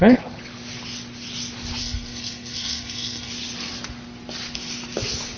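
Whiteboard eraser rubbing dry-erase marker off a whiteboard in a run of wiping strokes, with a short pause about four seconds in.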